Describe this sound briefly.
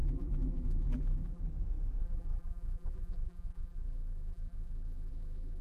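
Heavy low rumble of driving noise.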